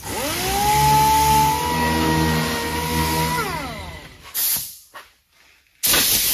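Air-powered round-pad sander spinning up to a steady whine, running for about three seconds, then winding down, while sanding bare cowl sheet metal with 80-grit paper. After a brief silence a steady hiss starts abruptly.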